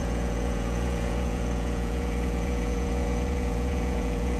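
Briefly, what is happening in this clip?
A vehicle engine running steadily at a constant speed, with a deep hum and a steady higher tone over it.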